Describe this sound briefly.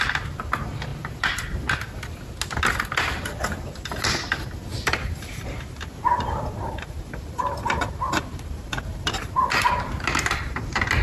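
Irregular small clicks and rattles of a die-cast metal model car being handled, its opening doors, bonnet and rear hatch clicking on their hinges.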